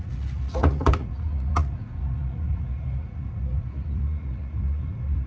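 A few short clicks and knocks as a plastic lunch box is handled and set down on a cloth bag, the loudest about a second in, over a steady low hum. The sound cuts off abruptly near the end.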